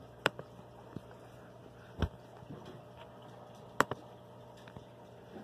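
A few faint, sharp clicks from a laptop, the loudest about four seconds in, with a duller thump about two seconds in, over near-silent room tone.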